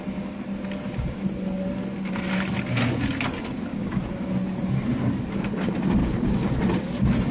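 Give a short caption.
Suzuki Jimny's 1.5-litre four-cylinder engine running at low speed, heard from inside the cab as the 4x4 drives slowly over a rough dirt track, with scattered knocks and rattles from the body and suspension.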